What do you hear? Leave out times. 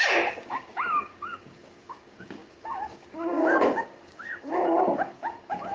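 Three-week-old Jack Russell terrier mix puppies yipping and whimpering in short, scattered high calls.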